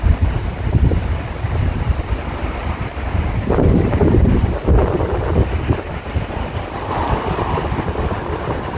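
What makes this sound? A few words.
wind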